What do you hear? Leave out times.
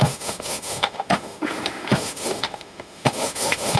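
Paint brayer rolling back and forth through tacky acrylic paint and gesso, a sticky rasping rub with many sharp clicks scattered through it.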